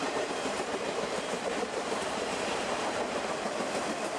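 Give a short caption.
Freight train of enclosed autorack cars rolling past, a steady loud noise of steel wheels on rail that swells and eases slightly as the cars go by.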